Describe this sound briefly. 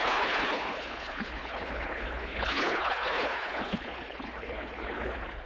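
Ocean surf.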